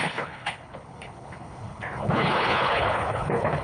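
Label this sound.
gunshot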